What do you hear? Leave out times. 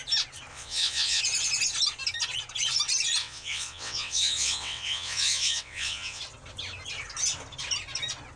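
Zebra finches calling.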